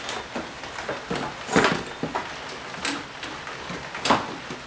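Scattered metallic clanks and knocks, the loudest about two, three and four seconds in, as a Honda K24 engine hanging on hoist chains is shifted in the engine bay to line it up with its rear mount.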